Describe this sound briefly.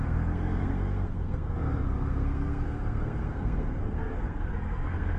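Honda CB125F's single-cylinder engine pulling up through the gears.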